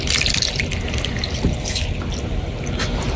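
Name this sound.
pouring liquid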